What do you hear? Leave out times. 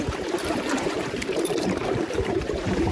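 Water gurgling and lapping around a kayak, a steady crackle of many small splashes.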